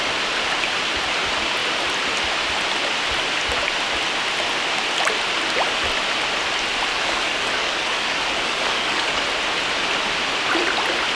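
Trout stream running steadily, a continuous rush of moving water, with a few faint ticks now and then.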